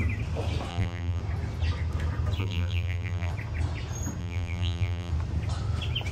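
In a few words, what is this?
bird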